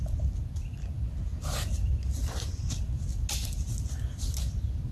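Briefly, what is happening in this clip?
Dry tree twigs snapping and crackling in scattered sharp bursts as a boxer dog bites and tugs at low branches, over a faint steady low rumble.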